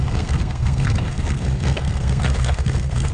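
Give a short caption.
Bicycle rattling over cobblestones: a constant low rumble broken by frequent, irregular sharp rattles as the wheels hit the stones.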